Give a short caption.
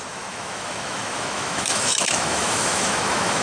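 Fishing reel's drag ratcheting as line is pulled off it by hand.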